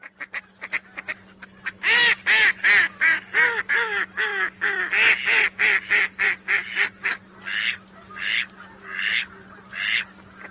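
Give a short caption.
Ducks calling in rapid, repeated quacking runs, in two long loud bouts with quieter calls between them, over a steady low hum.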